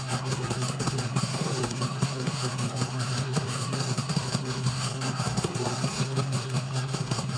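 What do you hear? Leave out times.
Snowmobile engine idling steadily: a low, even drone with a fast pulse.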